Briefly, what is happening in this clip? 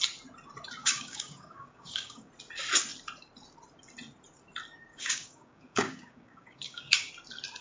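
Wet crackling and squishing of cooked shell-on prawns being peeled by hand and eaten, with chewing, in irregular short clicks.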